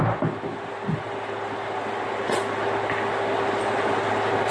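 A thump and a sharp click as a cooking spray can is handled, over a steady low hum. Near the end, avocado oil cooking spray starts hissing onto a tray of vegetables.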